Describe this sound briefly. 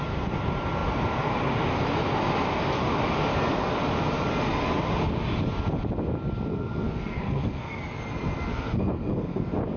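Jet airliner engines running at taxi power: a steady rushing noise with a faint, steady high whine.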